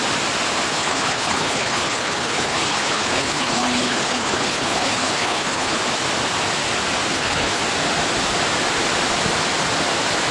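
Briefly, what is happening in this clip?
Steady, unbroken rushing of flowing water.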